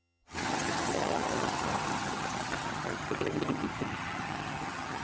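Battered catfish fillets frying in the hot oil of a deep fryer: a steady sizzling hiss that starts abruptly about half a second in.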